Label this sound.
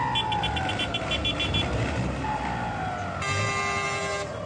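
tractor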